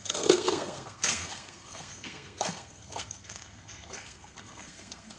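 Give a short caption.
Long-handled hand tools scraping and knocking on a concrete drain and the road surface as debris is cleared.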